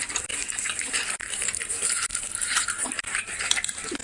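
Grilled chicken being pulled apart by hand, then bitten and chewed: a dense run of small crackling clicks and smacks.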